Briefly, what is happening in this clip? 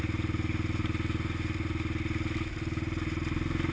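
Honda XR200 dirt bike's air-cooled single-cylinder four-stroke engine running steadily on the move.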